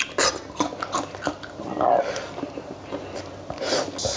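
A person eating flat wheat noodles close to the microphone: chewing with many short, wet mouth clicks and smacks, then a steady hissing slurp about four seconds in as a mouthful of noodles is sucked in.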